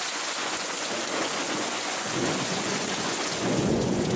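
Heavy rain pouring down steadily in a thunderstorm. A low rumble of thunder rolls in about halfway through and swells near the end.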